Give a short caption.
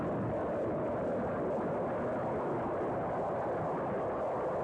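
Jet noise from a Dassault Rafale's twin M88 turbofan engines in a flying display: a loud, steady rushing that drifts slowly in pitch as the fighter passes and banks.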